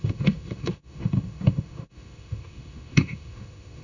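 Scattered light clicks and ticks of small metal and plastic distributor parts being handled as screws are taken out of a 1995 Honda Accord distributor's internals, with two sharper ticks about three and four seconds in.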